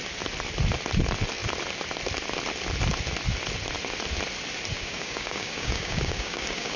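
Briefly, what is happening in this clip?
Steady rain falling on a surface, an even hiss with scattered drop ticks.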